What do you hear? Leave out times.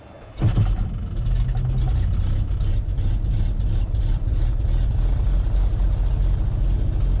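A few clicks.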